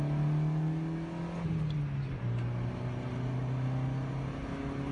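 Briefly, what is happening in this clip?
1989 Acura Integra's four-cylinder engine accelerating hard through the gears, heard from inside the cabin.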